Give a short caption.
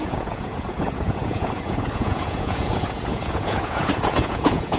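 An Indian Railways passenger train running at speed, heard from an open coach door: a steady rumble with the clatter of wheels over the track.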